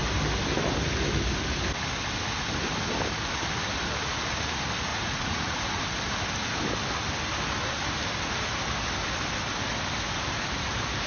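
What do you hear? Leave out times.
Grand Cascade fountains, with the tall Samson fountain jet and the surrounding jets and cascades splashing into the pool: a steady, even rush of falling water.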